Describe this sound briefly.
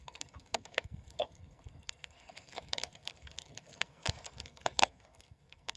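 Embers in a coconut-shell fire crackling and popping as squid grills over them: irregular sharp pops and snaps, a few louder ones, over a low steady rumble.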